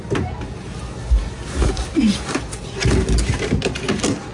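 Stacked containers being wrestled apart by hand: irregular knocks and scraping, the loudest clatter about three seconds in, with a brief squeak in between.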